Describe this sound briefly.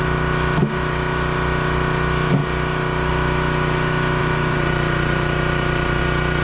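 Engine of a Crimson hydraulic log splitter running steadily, with a few sharp knocks as wood is split on the beam.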